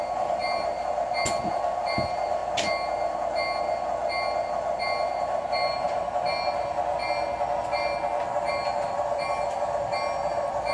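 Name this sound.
model train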